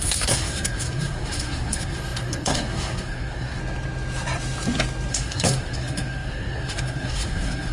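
Scattered sharp clicks of cockpit switches and equipment being handled in a KC-135 cockpit, over a steady low hum and a thin, steady high whine from the aircraft's systems.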